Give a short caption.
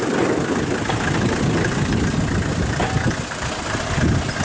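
Narrow-gauge Wmd motor draisine's engine running as it moves off along the track, slowly fading as it draws away.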